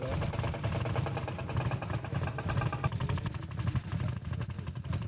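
Tractor engine running steadily with a rapid, even chug while it pulls a tine cultivator through a stubble field. The higher-pitched part of the sound drops away about three seconds in.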